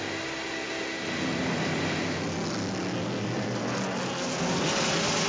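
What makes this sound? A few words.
race car engine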